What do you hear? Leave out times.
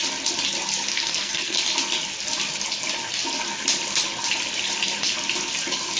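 Shower water running steadily from an overhead head, splashing onto an outstretched hand and the tiled floor by the drain. The water is still running cold, which the owner puts down to a faulty mixing cartridge.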